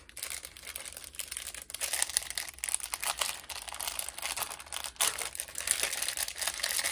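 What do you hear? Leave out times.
Sheet-mask sachets and their packaging crinkling and rustling as they are handled and pulled out, a continuous rustle with many small crackles.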